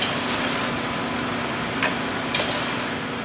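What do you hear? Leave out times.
Steady whir of kitchen ventilation running, with a handful of sharp taps and clicks of a utensil against a stainless steel saucepan as the cream is worked into the soup.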